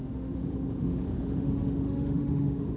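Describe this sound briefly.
Jet ski engine running steadily.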